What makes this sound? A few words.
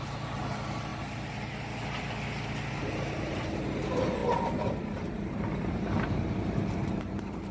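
wood chipper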